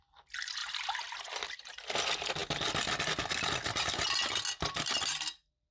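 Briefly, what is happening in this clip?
Dark liquid and small metal lantern parts poured from a plastic tub into a glass Pyrex dish.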